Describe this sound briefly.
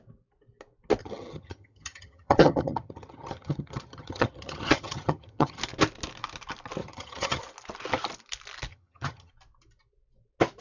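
Hands tearing open a cardboard trading-card hanger box and handling the plastic-wrapped stack of cards inside.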